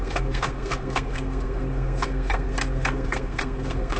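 A deck of tarot cards being shuffled by hand: irregular light clicks as the cards slide and tap together, about four a second, with a short pause near the middle.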